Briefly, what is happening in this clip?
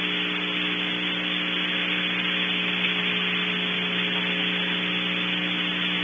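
Steady electrical hum and hiss from a nest-cam's audio feed, with two or three faint ticks.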